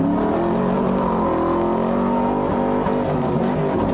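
6.0-litre LS V8 of a Chevrolet Silverado 2500HD pickup running hard under throttle off-road, its engine pitch wavering up and down as the throttle changes.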